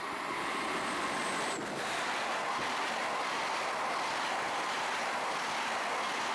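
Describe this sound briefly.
SBB double-deck passenger train passing through the station at speed without stopping.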